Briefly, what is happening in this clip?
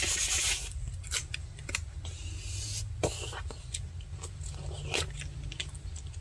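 Paper stickers being handled.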